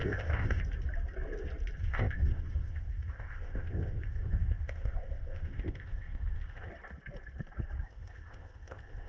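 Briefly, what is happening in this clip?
Muffled underwater noise picked up by an action camera in its waterproof housing.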